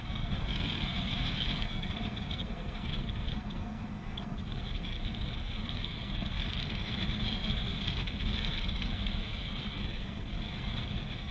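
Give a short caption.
Airflow rushing over the camera of a paraglider in flight: a steady hiss with a low rumble.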